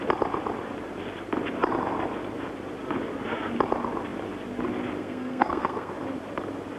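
Tennis rally on a clay court: the racket hits the ball about every one to two seconds, each strike a sharp pop, some with a short echo. A steady background noise runs underneath.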